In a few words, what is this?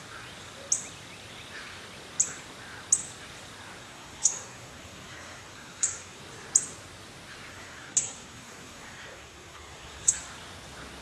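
bird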